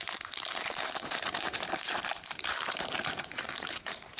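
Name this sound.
foil wrapper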